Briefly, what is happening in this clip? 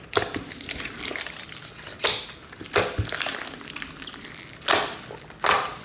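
Hands kneading and squishing slime mixed with foam beads and glitter.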